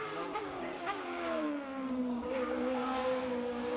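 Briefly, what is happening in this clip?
Rally car engine racing on a hill-climb stage, its pitch sweeping up under hard acceleration and dropping back on lifting off and braking, several times over.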